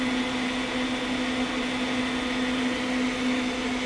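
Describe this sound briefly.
Steady low hum with a faint high-pitched whine over an even hiss: indoor room tone from running equipment.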